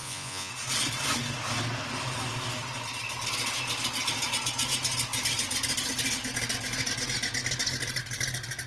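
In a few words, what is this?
car engine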